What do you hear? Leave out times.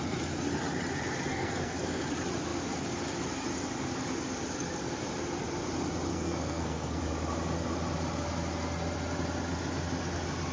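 Tracked rice combine harvester running steadily while cutting and threshing rice.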